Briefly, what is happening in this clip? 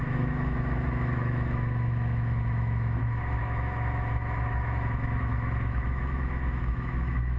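Ford Mustang Mach 1's 4.6-litre DOHC V8 through SLP long-tube headers, a BBK catted H-pipe and an SLP Loudmouth II cat-back, heard right at the tailpipe while driving.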